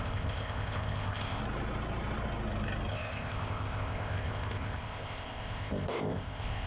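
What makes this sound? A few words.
tractor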